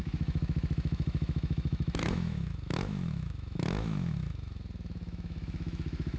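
BMW G310R's single-cylinder engine idling through an Akrapovic full-system exhaust with its dB-killer baffle fitted. It is blipped three times in quick succession about halfway through, and the revs drop back to idle after each blip.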